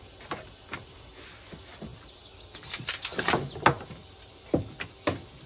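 Short wooden knocks and clacks of 2x4 offcuts being handled and set down on a wooden deck, with a quick run of louder ones about three seconds in. A steady high insect trill runs underneath.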